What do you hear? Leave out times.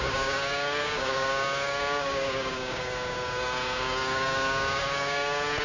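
Renault 2.4-litre V8 engine of a 2013 Red Bull Formula One car, heard onboard at high revs.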